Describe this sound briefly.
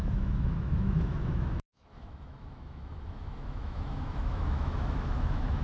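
Outdoor city ambience of steady traffic-like rumble.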